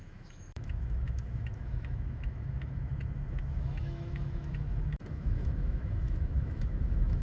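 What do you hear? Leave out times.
Car driving on wet pavement, heard from inside the cab.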